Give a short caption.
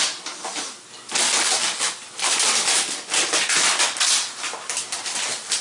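Plastic wrap crinkling as it is pulled off a laptop, in irregular rustling crackles.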